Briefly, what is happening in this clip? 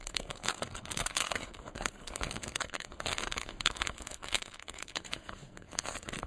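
Foil wrapper of a Pokémon trading card booster pack being torn open and crinkled in the hands.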